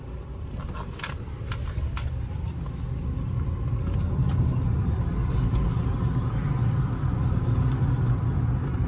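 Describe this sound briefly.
Fiat 500 engine and road noise heard from inside the cabin.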